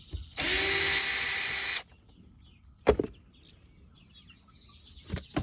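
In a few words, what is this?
electric motor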